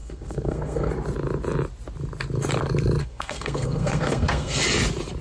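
Domestic cat purring while being scratched under the chin and cheek, the low purr going in long stretches with brief breaks about two seconds in and again a second later. There are a few light clicks in the middle.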